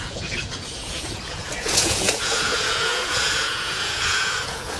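Spinning reel drag buzzing in stop-start stretches as a big barracuda pulls line off against it, starting about halfway in, after a short burst of noise.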